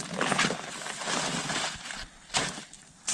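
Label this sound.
tarp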